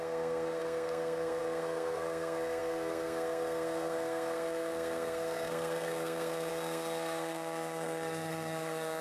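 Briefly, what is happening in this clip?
Outboard motor on a small river boat running steadily at high throttle, an even engine drone that holds its pitch throughout.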